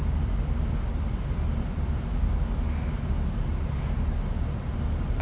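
Background room tone: a steady high-pitched trill over a low hum, with no other clear event.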